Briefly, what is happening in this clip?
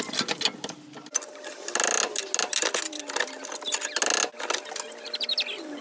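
Small steel parts clinking and knocking as they are handled and clamped in a steel bench vise, with two short bursts of scraping noise.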